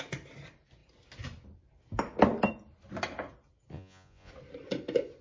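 Kitchen dishes and utensils being handled: a string of short clinks, knocks and clatters of spoons and containers, about half a dozen over a few seconds.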